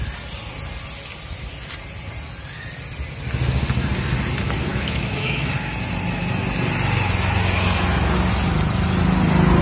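A motor vehicle's engine running nearby, coming in about three and a half seconds in and growing louder toward the end.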